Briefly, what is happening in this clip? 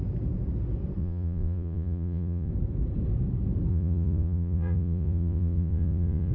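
Steady engine and road rumble inside a moving car's cabin.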